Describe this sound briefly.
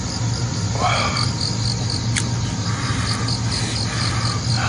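Crickets chirping steadily in an even, rapid rhythm of high pulses.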